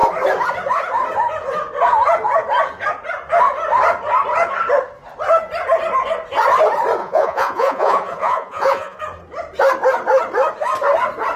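Many kennelled shelter dogs barking and yipping at once, a dense, overlapping chorus with two brief lulls, one around the middle and one near the end.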